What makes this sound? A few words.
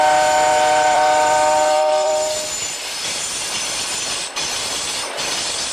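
locomotive horn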